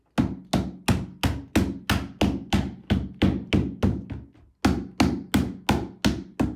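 Rubber mallet striking a plastic chick brooder wall panel again and again, about three blows a second, with a short pause about four seconds in. The blows drive the wall's pegs into their holes to lock the sections together.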